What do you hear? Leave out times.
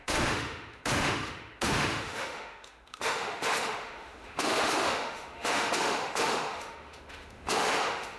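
Shotgun firing a long series of loud shots in quick strings of two to six, with short pauses between groups. Each report has a brief decaying tail.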